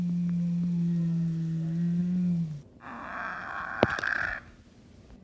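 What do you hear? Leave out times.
A person voicing a dinosaur: one long, low, steady moan that dips in pitch as it ends.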